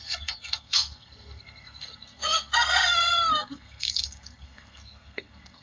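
A rooster crows once, about two and a half seconds in, a call of about a second that falls in pitch at its end. Before it come sharp metallic clicks and taps as tools work on the chaff cutter's blade nuts.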